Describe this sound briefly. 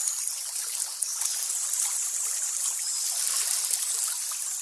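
Shallow spring-fed headwater stream of the Isar running and trickling over moss and stones, heard up close at the water's surface: a steady, hissy rush of water.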